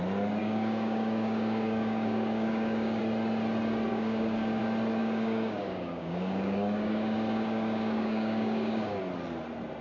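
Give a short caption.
Gas leaf blower at full throttle, a steady high engine whine.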